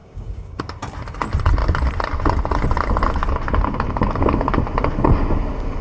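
Open-pit mine blast heard from a distance: many charges going off in quick succession as a dense run of cracks and thuds over a low rumble, starting about half a second in, with one louder crack near the end before the rumble fades.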